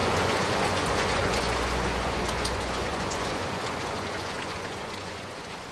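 Rain falling steadily, with scattered sharp drop ticks, fading out gradually and stopping shortly before the end.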